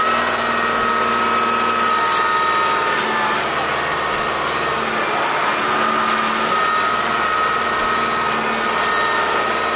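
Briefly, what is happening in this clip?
Kubota M5140 tractor's diesel engine running steadily while the tractor drags a box blade of dirt, with a steady high whine alongside.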